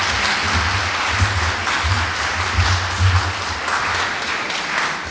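A congregation applauding, a steady patter of clapping from many hands.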